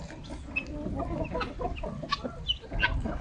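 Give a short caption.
A flock of domestic chickens clucking and calling, with a few longer drawn-out calls among the short clucks and scattered sharp clicks.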